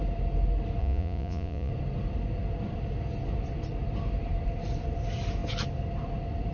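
Fingers working through long hair, with a few short rustles of hair about 1.5, 3.5 and 5.5 seconds in, over a steady low rumble and a faint steady hum.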